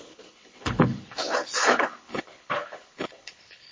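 A heavy portable Bluetooth speaker set down on a table with a thump about a second in, followed by scraping and rustling handling noise and a short click near the end.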